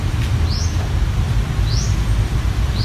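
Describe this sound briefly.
A small bird chirping.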